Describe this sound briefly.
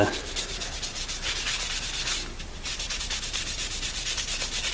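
A small wooden strip being hand-sanded with a sanding block: quick, scratchy back-and-forth strokes.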